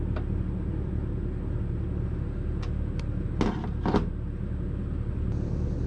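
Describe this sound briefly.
A steady low mechanical hum runs throughout. Over it come a few sharp knocks and clinks of metal carburetor parts and tools on a steel workbench as a Ford 8N carburetor is taken apart.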